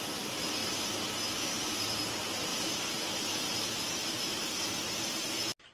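Jet airliner engines during takeoff: a steady rushing noise with a faint high whine that cuts off suddenly near the end.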